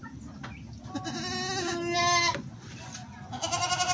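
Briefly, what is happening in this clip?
Goats bleating.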